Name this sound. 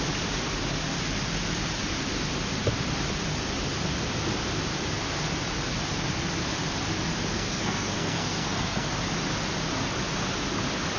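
running water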